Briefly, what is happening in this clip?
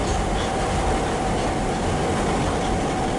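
Interior running noise of a Tokyo Metro 02 series subway car with Toshiba IGBT-VVVF traction equipment: a steady rumble of wheels on rail, with a traction motor whine that slowly falls in pitch. A few faint clicks are also heard.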